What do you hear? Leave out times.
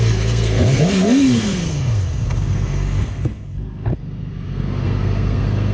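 Yamaha R6 inline-four sport-bike engine running.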